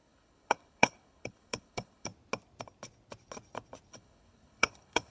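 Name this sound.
hatchet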